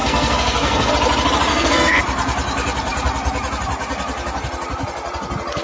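Hero Super Splendor's single-cylinder 125 cc four-stroke engine running, then pulling away and growing steadily quieter as the motorcycle rides off. A short high-pitched blip about two seconds in.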